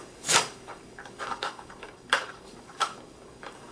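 Plastic sliding blocks of a Dog Brick food puzzle clacking and knocking as a dog works them with nose and paws. A louder knock comes about half a second in, softer clatter follows, and then two sharp clacks.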